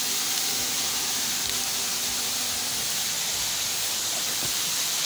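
Waterfall rushing steadily, a constant hiss of falling water.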